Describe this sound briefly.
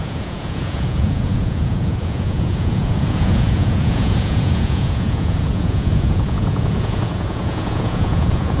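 Heavy storm surf breaking against a pier: a continuous low rumble of churning water, with several waves crashing in turn, each a surge of hiss, and wind noise on the microphone.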